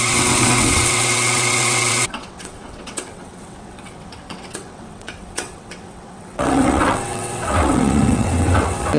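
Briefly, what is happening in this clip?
Desktop CNC milling machine: the spindle and an end mill cutting an aluminium block, in stretches that start and stop abruptly.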